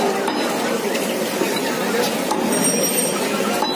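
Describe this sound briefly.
Large butcher's knife chopping raw chicken on a wooden log chopping block.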